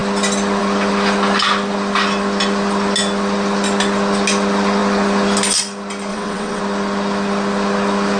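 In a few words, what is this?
metal shelf parts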